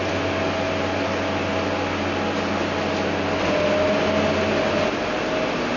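Cabin noise inside a Scania K230UB single-deck bus on the move: a steady drone from its Scania DC9 diesel engine and drivetrain under an even hiss. A higher whine rises slightly and grows louder, then drops away about five seconds in.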